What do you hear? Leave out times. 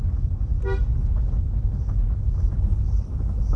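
Car driving slowly over a broken tarmac road, heard from inside the cabin: a steady low rumble of engine and tyres.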